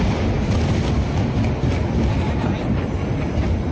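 Fireworks display in full barrage: a steady low rumble of overlapping bursts with rapid crackling over it.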